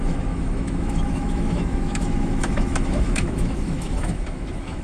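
Toyota Hilux 3.0 diesel pickup driving slowly over a rough dirt track in four-wheel drive, heard from inside the cab: a steady low engine hum with a few sharp knocks and rattles from the body over the bumps.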